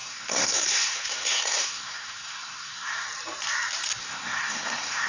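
A paper letter crinkling and rustling as it is pulled off a gift box and unfolded by hand, loudest for about a second and a half near the start, then softer handling rustles.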